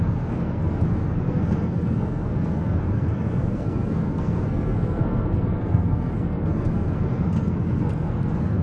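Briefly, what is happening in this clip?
Plastic pry tool scraping and picking packed dirt and grit out of a car's windshield cowl channel.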